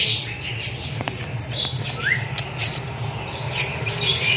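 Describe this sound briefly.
Many caged birds squawking and chirping at once in quick, overlapping short calls, over a steady low hum.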